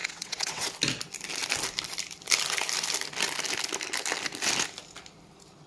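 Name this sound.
plastic bag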